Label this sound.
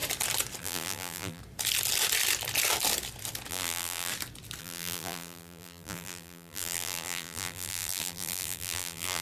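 card pack wrapper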